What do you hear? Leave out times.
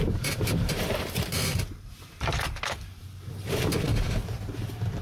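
Irregular clicks, knocks and rustling from handling things in a car cabin, over a steady low hum.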